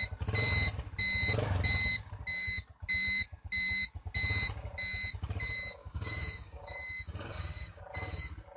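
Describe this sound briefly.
Motorcycle turn-signal beeper sounding in time with the flasher relay.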